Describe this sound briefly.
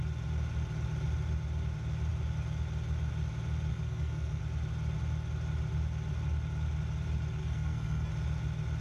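Aerocruiser float plane's piston engine and propeller running steadily in flight, a constant low drone heard from inside the cabin.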